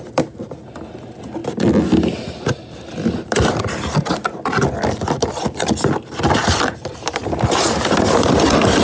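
A cardboard toy box being cut and worked open by hand: a clay knife scraping at packing tape, with cardboard rubbing and rustling. Irregular clicks throughout, a sharp click about three seconds in, and a denser stretch of scraping near the end.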